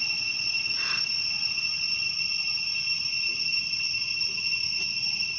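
A loud, unbroken chorus of cicadas: a high-pitched buzzing drone with a higher overtone that does not change. Right at the start a short cry falls in pitch.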